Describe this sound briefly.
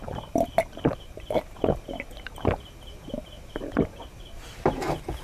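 A person drinking from a mug in gulps: a run of short, irregular gulping and swallowing sounds.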